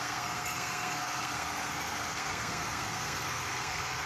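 A fishing boat's engine running steadily under load while towing another boat on a rope, a constant drone mixed with wind and sea noise.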